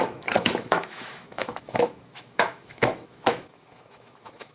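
Kitchen handling: a string of short knocks and taps, roughly two a second, like things being set down and moved on a wooden cutting board.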